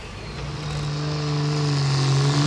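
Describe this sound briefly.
Diesel pulling tractors at full throttle, dragging the weight sled: a steady engine drone with a high turbo whistle climbing through the pull.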